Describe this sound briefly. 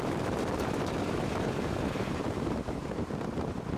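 Wind buffeting the microphone of a camera mounted by the front-left wheel of a 2008 Subaru Impreza WRX STi driving at speed, mixed with tyre and road noise.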